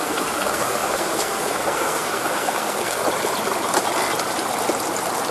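Water flowing steadily in a small irrigation ditch beside rice paddies, an even rushing trickle.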